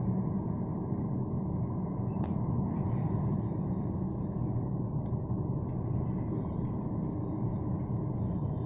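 Steady low rumble of a vehicle driving along an asphalt road, tyre and engine noise running evenly. About one and a half seconds in, a brief run of high-pitched chirps, with a few more faint high chirps later.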